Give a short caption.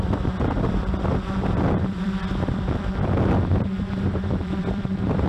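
Steady, even-pitched motor hum with overtones.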